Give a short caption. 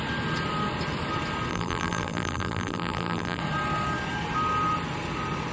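Fire trucks' engines running with a low steady hum while a backup alarm beeps over and over as a truck reverses into the station.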